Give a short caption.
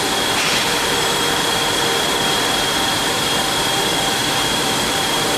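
Linares Copimac profile knife grinder running steadily.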